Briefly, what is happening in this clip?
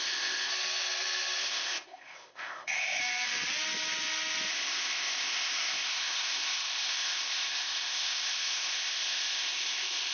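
Cordless combi drill pre-drilling pilot holes into MDF, its motor whining steadily.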